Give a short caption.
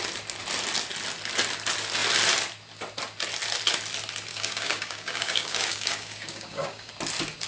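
Plastic cheese packaging and a zip-top plastic bag crinkling and rustling in the hands as the cheese is unwrapped. A faint steady low hum runs underneath.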